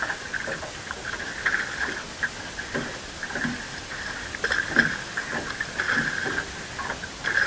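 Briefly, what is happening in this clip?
Fishing reel cranked in short, irregular spurts as a topwater lure is worked back: a faint ticking and whirring with scattered small clicks.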